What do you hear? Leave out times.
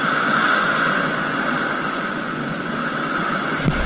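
Steady wash of surf and wind on the beach.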